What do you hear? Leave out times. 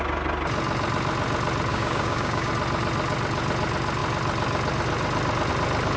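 Tractor engine running steadily, a recorded engine sound laid over the toy tractor as it drives.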